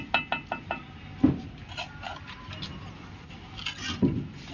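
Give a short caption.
Irregular knocks and clinks.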